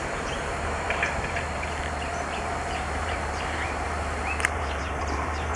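Small birds chirping in short, scattered calls over a steady low hum, with one sharp click about three-quarters of the way in.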